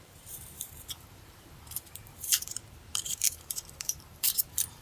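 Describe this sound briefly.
Scattered small clicks and rattles of the plastic housing and cover of a Nikon Coolpix AW110 camera being handled and worked apart.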